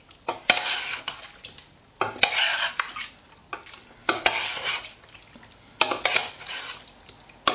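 Dressed leafy salad being tossed with a metal spoon in a stainless-steel pot: about five rustling, wet strokes with short pauses between them, the spoon clicking against the side of the pot.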